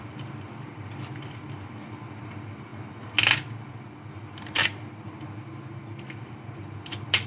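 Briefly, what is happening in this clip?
A pomegranate being broken apart by hand over a glass bowl.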